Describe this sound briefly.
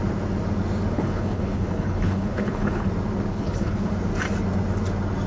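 Steady low hum of a running car, heard inside its cabin, with a few small clicks and taps.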